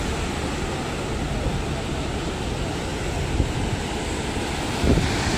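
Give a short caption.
Small waves breaking and washing up a sandy beach, with wind buffeting the microphone in a low rumble.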